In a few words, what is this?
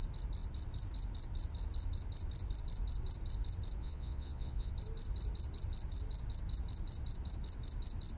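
cricket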